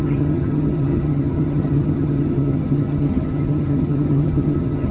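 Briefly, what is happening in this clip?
Cabin noise of a Boeing 737 airliner on descent, heard from a window seat over the wing: a steady rumble of jet engines and airflow, with faint steady tones above it.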